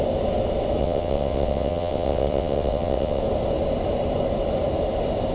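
Steady, low rushing noise inside a Boeing 737-800 flight deck in descent: the airflow and cabin noise of the airliner in flight, even in level throughout.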